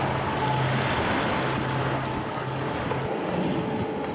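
A fishing boat's engine hums steadily under wind and water noise. The hum stops about three seconds in, leaving the wind and water.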